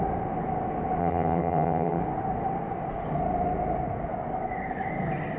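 Go-kart motor running steadily at speed, heard from on board the kart through a continuous drone. A fainter high tone joins about four and a half seconds in.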